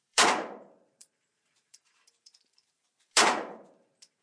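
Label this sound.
pistol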